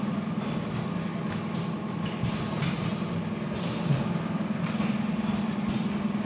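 Fully automatic auger filler packaging machine running: a steady low hum, with short bursts of hiss about once a second.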